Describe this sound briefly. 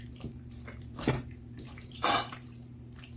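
Hands mixing raw chicken pieces with oil and spices in a stainless steel bowl: irregular wet squelches and small taps against the bowl.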